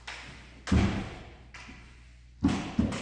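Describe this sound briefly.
Lightsaber sparring: the blades knock and thud against each other and the fencers' gear in a large echoing hall.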